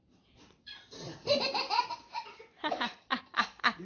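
A young child laughing out loud. It starts about a second in with a long, high laugh and ends in a quick run of short ha-ha bursts.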